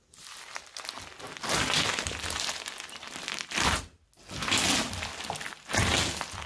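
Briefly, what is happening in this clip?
Hands squeezing and pressing a large mass of sticky slime packed with foam beads and small clay pieces, crunching and crackling in uneven bursts with brief pauses between squeezes.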